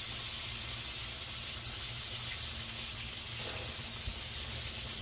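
Flour-dredged chicken pieces frying in hot grease in a cast-iron skillet: a steady, bright sizzle. The grease is a little too hot, so the chicken is browning more than the cook wanted.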